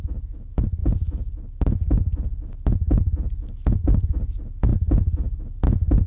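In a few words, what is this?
footsteps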